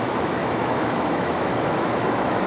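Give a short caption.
Steady city street traffic noise.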